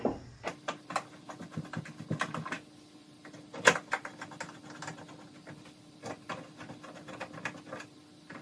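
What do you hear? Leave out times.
Phillips screwdriver turning the swing-arm screws of a recessed fire extinguisher cabinet in drywall, sped up: a quick, irregular run of small clicks and taps.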